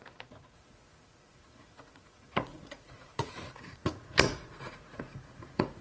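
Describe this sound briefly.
Workbench handling noises as pine boards are lined up against a metal combination square and clamped down with screw clamps: scattered knocks, clacks and short scrapes.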